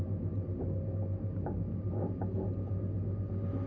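Electric passenger train running: a steady low rumble with a faint steady whine. A few light clicks and knocks come around the middle.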